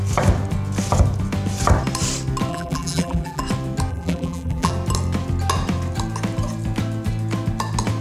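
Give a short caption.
Food being prepared by hand: sharp, irregular knocks of a knife chopping onion on a cutting board, with ingredients going into a glass mixing bowl.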